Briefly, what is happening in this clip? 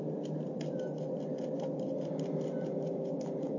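Small nuts being spun by hand onto the threaded studs of a bath-fan motor mounting plate.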